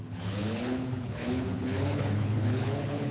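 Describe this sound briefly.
Several demolition-derby compact pickup engines running and revving together, their pitch repeatedly rising and falling as the trucks accelerate and back off. A few sharp bangs stand out, typical of trucks ramming each other.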